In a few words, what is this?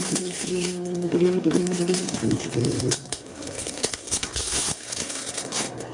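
plastic wrap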